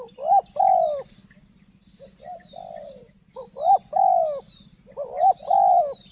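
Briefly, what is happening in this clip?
Spotted doves cooing over and over, the low hooting notes coming in pairs and threes, one phrase after another. Thin high chirps of small birds sound faintly in the background.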